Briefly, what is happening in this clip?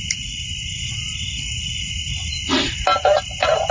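Steady night chorus of crickets and other insects, a continuous high trilling. A few sharp knocks and clicks cut through it.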